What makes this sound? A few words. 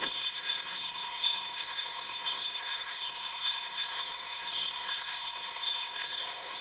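alarm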